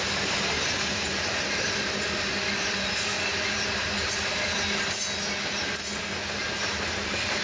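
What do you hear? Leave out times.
Loaded coal cars of a freight train rolling past: a steady rumble with the clatter of wheels over the rail joints and a steady wheel squeal.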